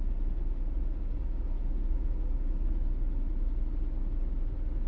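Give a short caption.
Steady low rumble of a car driving on a city road.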